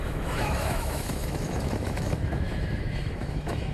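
Steady low rumble of horses galloping, many hoofbeats running together.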